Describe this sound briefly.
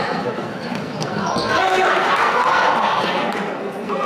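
Basketball dribbled on a hardwood gym floor amid spectators' voices echoing in a large gym.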